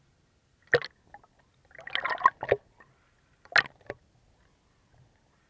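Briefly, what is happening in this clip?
Seawater sloshing and gurgling around a waterproof camera as it goes under and breaks the surface while swimming: irregular short splashy bursts with quiet gaps between.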